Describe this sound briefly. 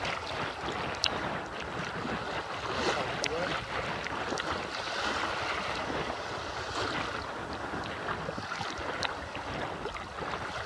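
Wind buffeting the microphone over choppy waves washing and splashing around a camera held just above the water surface, with a few sharp clicks scattered through.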